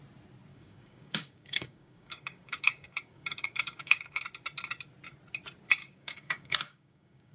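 Clear plastic lid of a KRUPS blade coffee grinder being pulled off and handled: a rapid, irregular run of sharp plastic clicks and rattles that stops abruptly near the end. The motor is not running.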